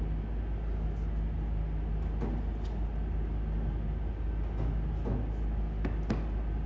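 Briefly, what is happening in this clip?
Steady low machine hum of bakery equipment, with a few light knocks and taps as a scone cutter works the dough on a steel bench and the cut scones are set on a tray.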